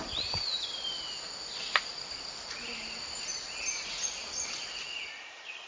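Tropical forest ambience: a steady high insect buzz with a few bird whistles, one of them falling in pitch near the start. There are a couple of soft thumps at the beginning and a single sharp click about one and a half seconds in.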